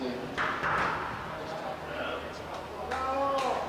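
A racquetball bounced twice on the court floor before a serve, two sharp knocks about half a second apart near the start, with quiet voices talking around them.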